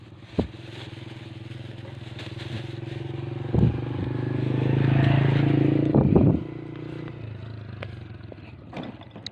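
A motor vehicle's engine running steadily, growing louder toward the middle and dropping off suddenly about two-thirds of the way through, with a few sharp knocks close by.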